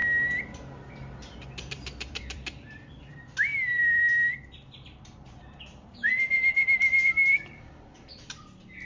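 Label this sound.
shama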